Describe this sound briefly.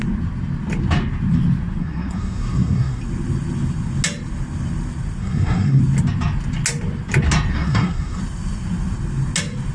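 Gas hob spark igniter snapping at uneven intervals, about ten sharp clicks, while the burner stays unlit, over a steady low rumble.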